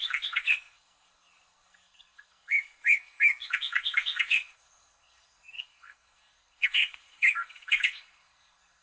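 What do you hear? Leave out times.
Common myna calling.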